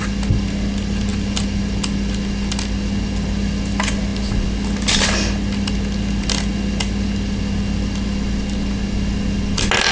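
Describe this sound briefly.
Small plastic surprise-egg toy pieces being handled and fitted together on a table: scattered light clicks and taps.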